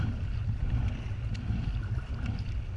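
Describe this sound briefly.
Water lapping and sloshing against a plastic sit-on-top kayak's hull as it is paddled along, over a low steady rumble.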